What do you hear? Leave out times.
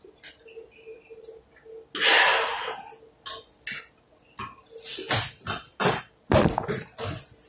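Eating sounds: a metal spoon clicking and scraping against a glass bowl as the last of the beans and rice are scooped up, with chewing between spoonfuls.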